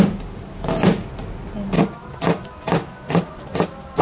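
Kitchen knife chopping a scallion on a bamboo cutting board: sharp single knocks of the blade on the board, first slow, then settling to about two a second.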